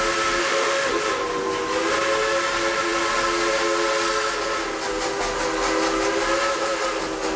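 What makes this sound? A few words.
steam whistle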